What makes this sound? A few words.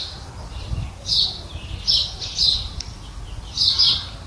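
bird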